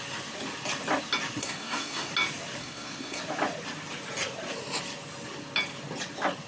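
A wooden spoon stirring shredded cabbage and potatoes in a metal wok: faint, irregular scrapes and taps of the spoon on the pan, the loudest knock about two seconds in.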